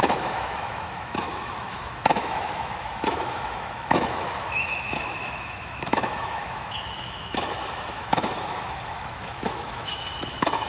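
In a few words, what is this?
tennis ball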